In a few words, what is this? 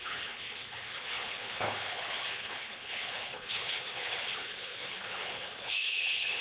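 shower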